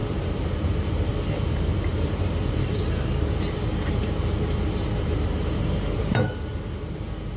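A steady low rumble, and one sharp knock with a short ringing tone about six seconds in.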